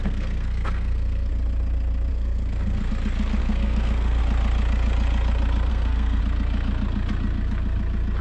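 Volkswagen Caddy van's engine idling steadily: an even low hum with a fast regular pulse. A few sharp clicks come near the end.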